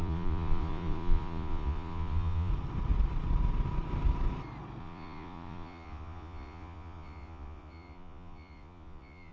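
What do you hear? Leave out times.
Motorcycle riding along a road, its engine mixed with heavy wind rumble on the bike-mounted microphone.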